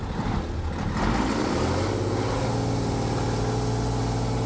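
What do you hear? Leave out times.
Praga 6x6 trial truck's engine running at low revs.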